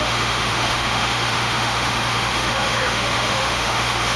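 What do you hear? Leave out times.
Fire apparatus engines running steadily in a loud, unbroken rumble, with faint, indistinct voices underneath.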